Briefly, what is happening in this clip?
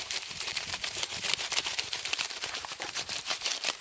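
Grass and dry weeds being cut with a knife and torn up by hand.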